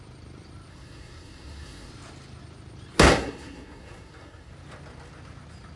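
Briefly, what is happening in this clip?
Heavy diesel earthmoving machinery running steadily.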